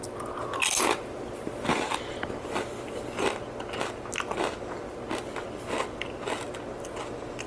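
A person biting into a thick Lay's kettle-cooked potato chip loaded with dip: one loud crunch about a second in, then fainter crunches as it is chewed, every half second or so.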